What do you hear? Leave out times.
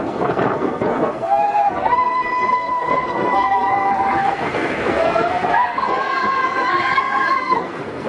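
On board a Big Thunder Mountain Railroad mine-train roller coaster: steady wind and track rumble as the train runs.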